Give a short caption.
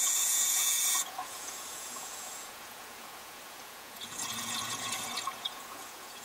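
Scuba diver breathing on an open-circuit regulator underwater: a soft hiss through the demand valve on each inhale.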